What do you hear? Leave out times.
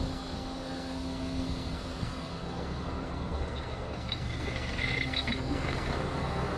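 Heavy rotator wrecker's diesel engine running steadily, with a low steady hum, during a recovery with its boom and winch cable rigged.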